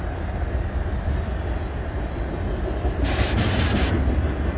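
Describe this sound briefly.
Freight train cars rolling past, mostly covered grain hoppers: a steady low rumble of wheels on rail.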